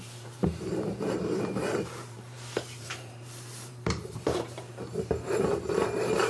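Rolling pin worked back and forth over the rim of a metal deep-dish pizza pan, rubbing and rasping as it presses the dough against the edge and cuts it off evenly. Three sharp knocks come about half a second in, about four seconds in, and near the end.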